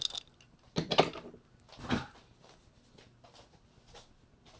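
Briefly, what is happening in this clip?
Camera handling noise.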